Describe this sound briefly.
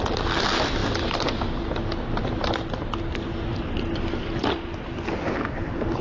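Cereal packaging being handled: a plastic bag of cereal crinkling and cardboard cereal boxes rustling, with a few sharp knocks on the table.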